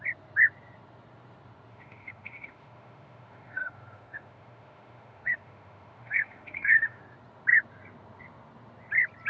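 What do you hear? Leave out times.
European bee-eaters calling.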